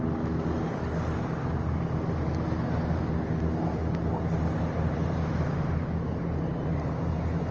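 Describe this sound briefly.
Steady low drone of a large ro-ro ferry's diesel engines working under way, carrying across the harbour water with a constant hum and outdoor noise.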